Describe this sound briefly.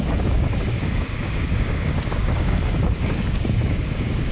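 Steady wind buffeting the microphone as a road bike descends at about 35 to 40 km/h.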